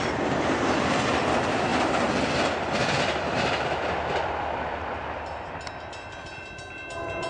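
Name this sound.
train horn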